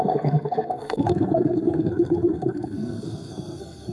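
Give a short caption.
Scuba diver breathing through a regulator underwater.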